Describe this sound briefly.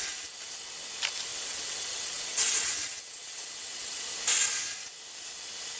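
Milling machine's wheel cutter cutting tooth spaces in a brass clock wheel blank held on a dividing head.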